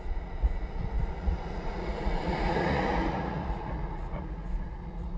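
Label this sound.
vehicle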